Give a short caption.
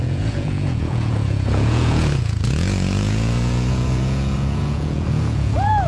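Race ATV engines revving, rising and falling in pitch as one quad after another accelerates past close by on a dirt trail.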